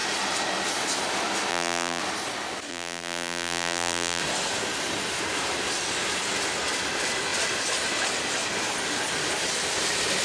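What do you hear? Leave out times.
Freight cars of a slow-moving manifest train rolling past: steady wheel and rail rumble with clickety-clack over the rail joints and a faint high wheel squeal.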